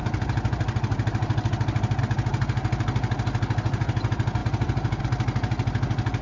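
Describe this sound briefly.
Fishing boat's engine running steadily.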